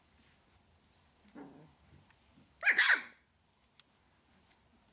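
A young puppy barking in play: a short low sound about one and a half seconds in, then one loud, high-pitched bark about three seconds in.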